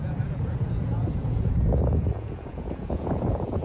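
Steady low rumble of a tour boat's engine under way on a river, with wind buffeting the microphone. It swells loudest about two seconds in, then drops back.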